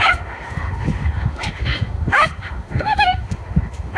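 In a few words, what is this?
dog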